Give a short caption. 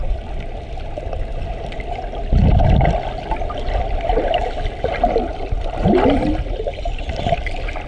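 Muffled underwater water noise picked up by a submerged camera.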